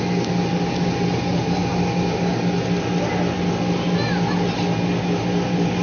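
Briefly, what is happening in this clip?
Electric blower fan of an inflatable arch running steadily, a constant motor hum at one fixed pitch.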